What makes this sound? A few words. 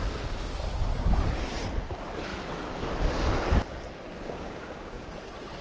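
waves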